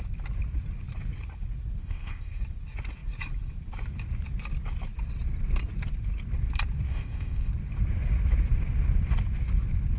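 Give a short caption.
A knife cracking and prying open razorfish shells: scattered sharp clicks and knocks of blade on shell, over a steady low rumble.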